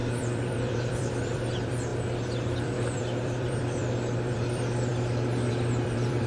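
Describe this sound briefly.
A large flock of European starlings and blackbirds calling all together, a dense overlapping chatter of short high chirps and whistles, many sliding down in pitch. Under it runs a steady low hum.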